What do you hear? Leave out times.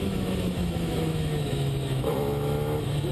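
Kawasaki ZX-10R sportbike's inline-four engine at racing speed, heard from on board: its pitch climbs in quick steps through upshifts, falls away under braking and downshifts, and rises again, over a heavy rush of wind.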